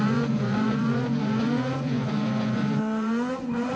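Motorcycle engine held at high revs during a tyre-smoking burnout, its pitch wavering up and down, with a brief dip and pick-up near the end.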